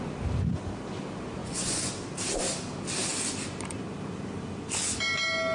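Aerosol hairspray can spraying onto hair in about four short hissing bursts.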